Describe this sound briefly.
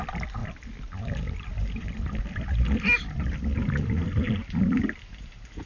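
Underwater sound through a GoPro's waterproof housing as a freediver swims down.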